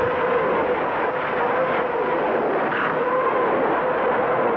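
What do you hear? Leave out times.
Katyusha rockets firing in a salvo: a continuous dense rushing roar with a wavering howl running through it, rising and falling in pitch.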